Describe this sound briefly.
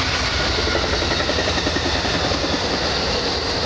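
Steady roar of an aircraft passing overhead, slowly fading, with faint engine tones drifting down in pitch.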